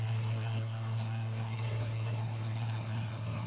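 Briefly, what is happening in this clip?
New Holland 1545 combine harvester's diesel engine running steadily as the machine travels along a road: a loud, constant low drone that stays even throughout.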